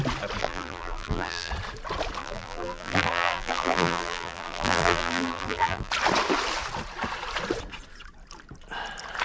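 Water splashing in repeated bursts as a hooked giant trevally thrashes at the surface alongside a boat's hull while it is grabbed by hand.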